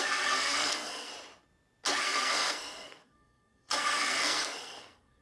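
Stock Bosch Porsche 911 starter motor spinning free on a bench test stand, with no load. It is fired three times about two seconds apart. Each run opens with a sharp click as the solenoid throws the Bendix pinion gear out, whirs steadily for under a second, then winds down.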